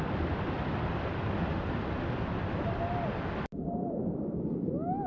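Whitewater rapids rushing loudly, a steady churning-water noise. It breaks off for an instant about three and a half seconds in, then carries on slightly thinner.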